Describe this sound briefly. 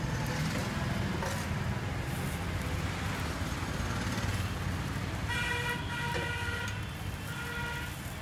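Road traffic rumbling steadily, with vehicle horns tooting several times.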